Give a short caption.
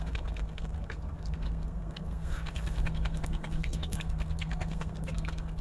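Close-up eating sounds.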